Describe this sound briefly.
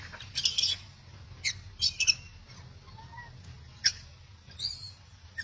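Many short high-pitched animal squeaks and chirps at irregular intervals, over a low steady hum.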